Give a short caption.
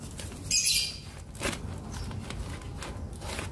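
Rustling and scraping of leaves, soil and pot as a potted petunia is worked loose and pulled out by its root ball.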